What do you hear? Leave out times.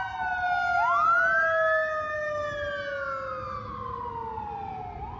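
Fire engine siren wailing.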